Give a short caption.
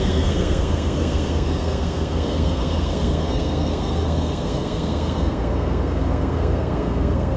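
Vintage trucks running at cruising speed on a highway: a steady low engine and exhaust drone with tyre and wind noise. The sound changes abruptly several times as one truck's shot gives way to another's.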